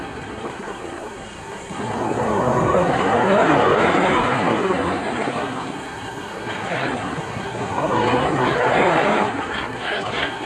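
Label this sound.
ocean waves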